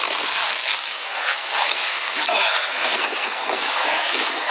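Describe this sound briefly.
Plastic bubble wrap crinkling and rustling as it is cut, pulled and bunched up right against the microphone, a dense run of crackles.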